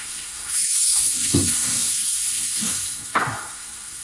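Chopped onions, garlic and green chillies sizzling as they fry in oil in a large metal pot, being browned. The sizzle grows louder about a second in and eases off after about three seconds, with two short knocks.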